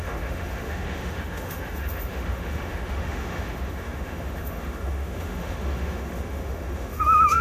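A steady low rumble throughout, with a newborn puppy giving one short, wavering squeal about seven seconds in.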